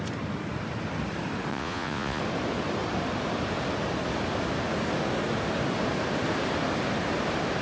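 Surf breaking and washing onto a sandy beach: a steady rushing hiss of waves that slowly grows a little louder.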